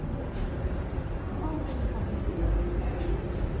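Steady low rumble of restaurant room noise with faint voices in the background and a few faint clicks.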